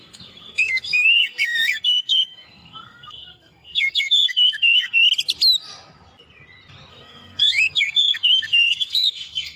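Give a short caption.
Oriental magpie-robin singing.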